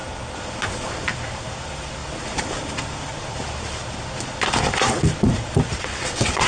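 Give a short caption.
Handling sounds on a cutting mat as a cotton fabric strip is folded and a hardback book cover is lifted and turned over: a few scattered soft taps.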